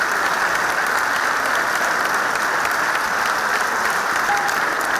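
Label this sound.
applause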